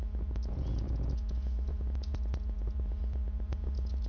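Computer keyboard typing: quick, irregular key clicks, over a steady low electrical hum, with a brief muffled noise about a second in.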